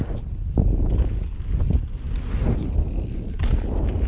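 Marin Alpine Trail 8 full-suspension mountain bike riding fast down a dirt trail: a heavy rumble of wind buffeting the camera microphone and tyre noise, with several sharp knocks and rattles from the bike over bumps.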